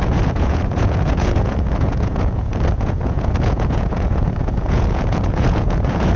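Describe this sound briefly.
Heavy wind rush and buffeting on the microphone over a Yamaha R15 V3's 155 cc single-cylinder engine running steadily in sixth gear at around 95–100 km/h.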